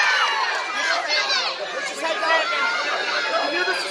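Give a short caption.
Crowd of fight spectators shouting and cheering, many voices overlapping.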